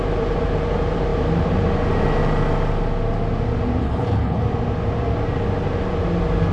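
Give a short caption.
Keio city bus heard from inside while under way: engine and drivetrain running with a steady whine, the engine note picking up a few times as the bus pulls.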